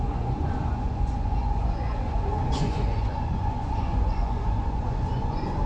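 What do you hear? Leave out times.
Interior of a Singapore MRT train in motion: a steady low rumble of wheels on the track under an electric traction motor whine that rises slowly in pitch as the train picks up speed, with a few brief clicks.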